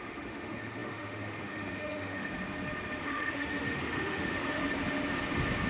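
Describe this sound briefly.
Train pulling into a station behind the asynchronous-motor electric locomotive EU07A-001 and rolling slowly past: a steady running noise with a held hum.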